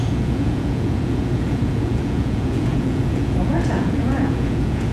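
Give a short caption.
Steady low room rumble.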